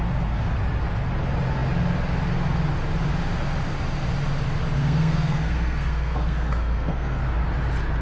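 A steady low rumble with an even hiss above it, and a few faint clicks in the second half.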